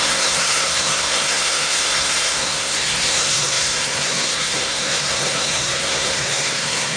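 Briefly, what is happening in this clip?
A wet vac runs steadily, sucking water through a shower pump's supply pipework to flush out debris and air before the isolation valves are opened.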